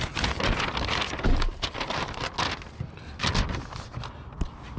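A large paper map being unfolded and handled, rustling and crinkling irregularly, with its loudest crackles about one and a half seconds in and again past three and a half seconds.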